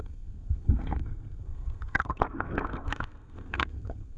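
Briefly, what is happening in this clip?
Water gurgling and rumbling against an underwater camera housing, with many irregular sharp clicks and knocks as a freediver moves through the water and handles a speared fish.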